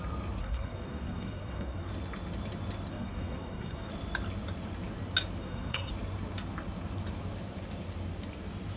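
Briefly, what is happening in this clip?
A spoon clinking against a bowl in short, irregular clinks while spices are stirred into yogurt, over a low steady hum.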